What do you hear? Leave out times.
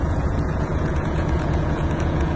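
Volvo FH 500 truck's 13-litre six-cylinder diesel idling steadily.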